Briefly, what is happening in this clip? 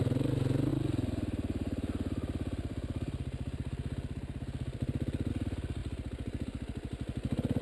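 Enduro dirt bike engine running as it crawls along rocky singletrack, the note rising and falling with the throttle.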